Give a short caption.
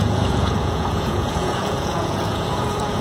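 Canal tour boat under way.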